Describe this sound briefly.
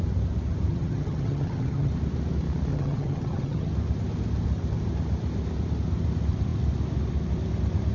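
Radial piston engine of a single-engine WWII-era warplane running at taxi power, a steady low propeller drone.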